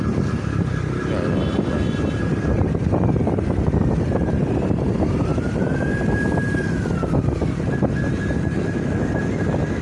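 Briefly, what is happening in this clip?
Motorcycle engines and road noise from riding in a convoy of motorcycles, with a siren wailing over them: its pitch climbs, holds high and falls away slowly, several times over.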